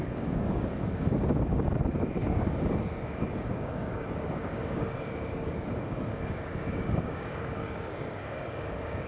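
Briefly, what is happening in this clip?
A China Southern Airbus A330's jet engines running loud as it touches down and rolls out along the runway.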